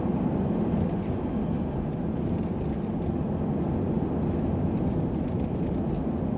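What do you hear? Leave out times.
Minivan driving, heard from inside the cabin: steady road and engine noise, a low rumble with a faint engine drone.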